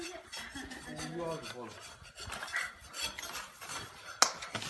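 Scattered clinks, scrapes and rustles of things being handled, with a sharp knock about four and a half seconds in. A short wavering voice sounds in the first two seconds.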